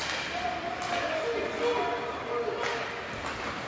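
Indistinct spectators' voices calling out at an ice hockey game, with a few sharp knocks from sticks and puck on the ice.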